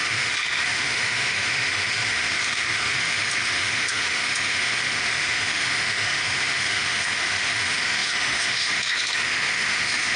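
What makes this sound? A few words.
boiler room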